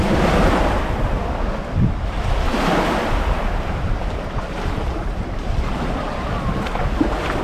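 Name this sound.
ocean waves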